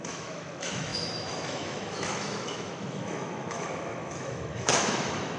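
Badminton rackets striking a shuttlecock during a rally: a series of sharp hits, the loudest about four and a half seconds in, echoing in a large sports hall.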